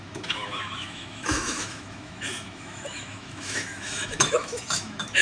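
Metal forks clinking and scraping against ceramic bowls as noodles are twirled and lifted, in scattered light clicks, with faint voices.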